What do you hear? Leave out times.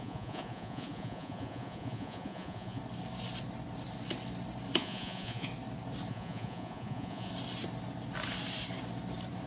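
Hand-cranked apple peeler-corer turning a green apple through its blades: a steady, loud scraping hiss as the peel is cut away and the apple is cored and sliced.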